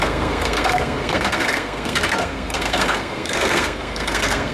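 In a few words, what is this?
wood lathe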